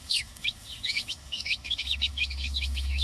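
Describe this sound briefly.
A brood of young chicks peeping rapidly and continuously as they feed on mealworms, with a few lower clucks from the mother hen.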